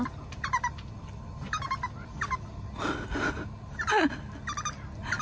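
Small dog whimpering in short, thin, high-pitched squeaks, like a little pipe. There is a breathy puff about three seconds in and a short falling whine about four seconds in. It is a begging whine for more food.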